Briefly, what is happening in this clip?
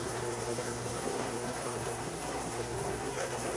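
1960 Bauerle DM71 thickness planer running with no board feeding, a steady machine hum mixed with the whirr of a small shop dust collector.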